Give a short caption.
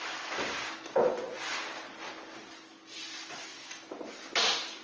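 Clear plastic vacuum-bag sheeting rustling and crinkling as it is lifted and handled.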